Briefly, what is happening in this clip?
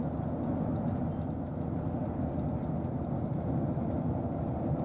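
A car driving at steady speed on a highway, its engine and tyre noise a continuous low rumble.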